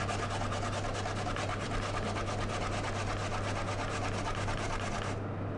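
Fresh ginger root being grated on a stainless-steel box grater: a fast, even run of scraping strokes that stops about five seconds in.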